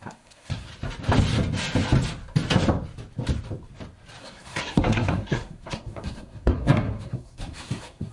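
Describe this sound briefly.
A large wall panel being shoved and shifted against the wall by hand: bursts of rubbing and scraping with knocks and bumps, on and off throughout.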